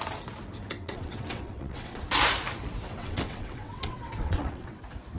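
Pumice gravel being scooped and poured into a succulent's pot: soft scraping and rattling of small stones, with one louder pour about two and a half seconds in.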